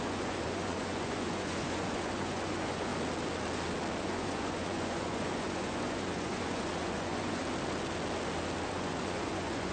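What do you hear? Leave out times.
Zenith STOL CH 750 Super Duty light airplane's engine and propeller droning steadily in level flight, with rushing wind noise.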